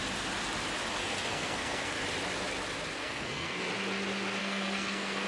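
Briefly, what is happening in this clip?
O-gauge three-rail model train cars rolling close by: a steady metallic clatter and rumble of wheels and gearing on the track.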